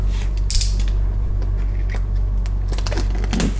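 Utility knife slicing through the plastic shrink wrap on a trading-card box, with a sharp scrape about half a second in, then the loosened wrap crinkling as it is pulled off near the end.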